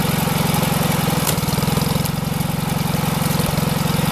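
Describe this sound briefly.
Small gasoline engine driving a homemade log splitter, running at a steady speed throughout.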